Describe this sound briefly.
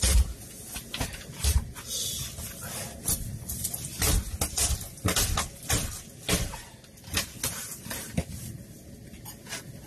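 Water poured from a plastic bottle into a wok, with repeated sharp clicks and knocks from the bottle being handled.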